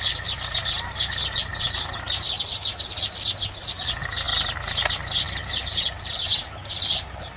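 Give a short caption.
A colony of baya weavers chattering and chirping without pause: dense, rapid high-pitched calls from many birds at once.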